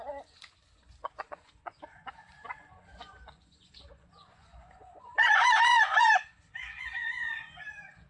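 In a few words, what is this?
rooster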